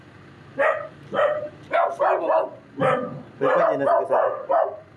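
A dog barking and yelping in about a dozen short, loud calls, most of them close together in the middle.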